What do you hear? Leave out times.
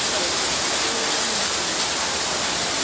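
Heavy rain and hail pouring down in a steady, even downpour, with no single impacts standing out.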